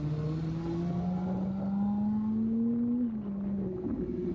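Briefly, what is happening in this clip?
Ferrari 458 V8 engines running loud in traffic, climbing in pitch under acceleration and dropping back at each gear change.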